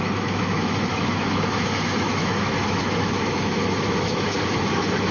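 Yanmar 82V combine harvester running steadily as it cuts rice: a continuous engine drone with a steady low hum and machinery noise.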